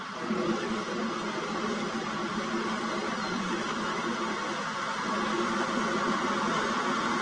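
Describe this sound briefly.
Vehicle engine idling: a steady low hum under a hiss, slowly growing louder.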